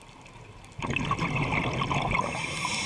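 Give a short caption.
Scuba breathing through a regulator, heard underwater.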